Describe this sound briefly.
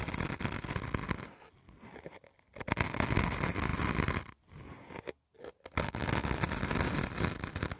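Pointed tips scratching and scraping into white foam blocks.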